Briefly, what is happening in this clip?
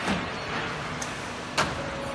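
Parabolic rolling machine rolling a red-hot steel leaf-spring blank between its rolls.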